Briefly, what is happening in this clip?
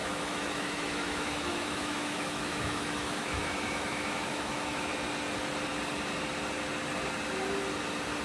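Several robot vacuum cleaners running at once on a hardwood floor.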